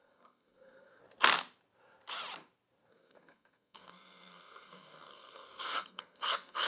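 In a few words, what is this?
bandsaw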